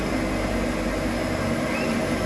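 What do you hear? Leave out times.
DHC-6-300 Twin Otter's twin PT6A turboprop engines and propellers, heard from just behind the cockpit, running at low power with a steady drone and a constant hum.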